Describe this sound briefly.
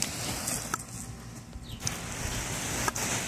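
Garden hose spraying a jet of water, a hiss that comes in spurts broken by brief pauses.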